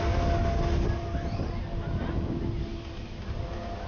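On-board rumble of a spinning balloon-gondola amusement ride, with a steady hum running underneath. The rumble is loudest in the first second, then eases a little.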